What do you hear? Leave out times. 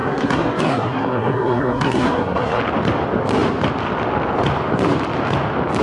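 Aerial firework shells bursting in a dense barrage.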